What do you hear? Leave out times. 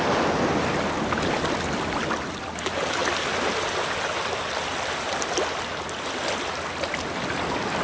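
Ocean waves washing in and out.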